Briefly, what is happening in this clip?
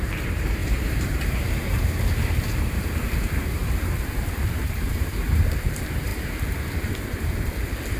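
Heavy rain falling steadily, an even hiss with scattered sharper drop hits.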